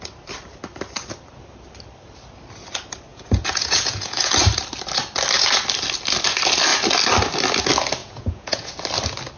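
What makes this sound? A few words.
card pack wrapper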